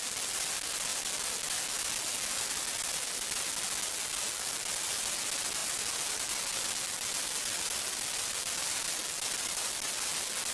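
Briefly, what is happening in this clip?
Loud, steady static hiss like white noise, brightest in the treble, with no other sound over it.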